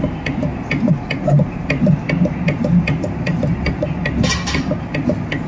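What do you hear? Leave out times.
Automatic soldering machine at work: a fast, even ticking from its mechanism, with a few sharper clicks now and then.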